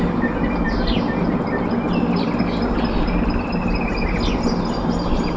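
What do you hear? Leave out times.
Several birds chirping and calling in quick, short notes and falling whistles, over a steady low hum and background noise.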